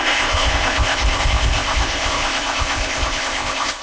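A vehicle engine starting and running with a rough, uneven low rumble under a loud wash of noise; it comes in suddenly and cuts off near the end.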